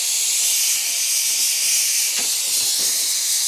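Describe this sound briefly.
Steady, loud hiss of steam from a 1912 Marshall steam traction engine at working pressure, with faint irregular knocks underneath.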